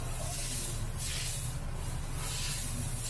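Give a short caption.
Omni 3000 airbrush spraying pink paint: a hiss of air and paint that comes in long and short stretches as starbursts are sprayed.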